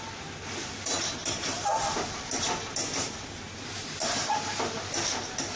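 Flat metal spatula scraping and knocking against a metal kadai (wok) as a thick banana-flower and shrimp mixture is stirred hard, in irregular strokes. The mixture is being kept moving so it does not stick to the bottom of the pan.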